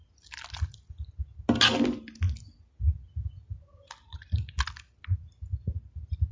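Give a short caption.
A ladle scooping curry out of a metal wok into a bowl: short scrapes and clinks against the wok and wet splashes of the soup being poured, coming one at a time with pauses between them.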